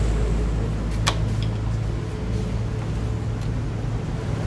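Steady low hum of a running motor, with one sharp click about a second in.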